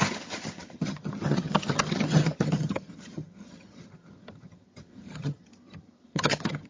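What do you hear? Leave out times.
Plastic candy wrappers crinkling as they are handled, in irregular bursts.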